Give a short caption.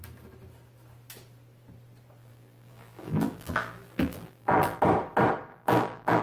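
A wooden 2x4 stud is set into a wall frame with a few thuds and knocks.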